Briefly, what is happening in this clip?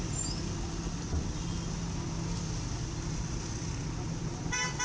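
Steady low engine rumble of the working machinery and street traffic.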